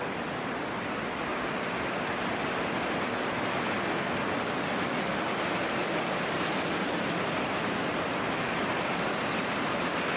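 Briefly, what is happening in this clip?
Heavy typhoon rain pouring down, a steady dense hiss.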